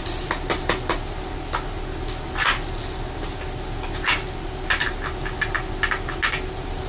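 Plastic pieces of a dog puzzle feeder clicking and knocking irregularly as they are handled and moved, with a sharper click a little before the middle and another about two-thirds of the way through.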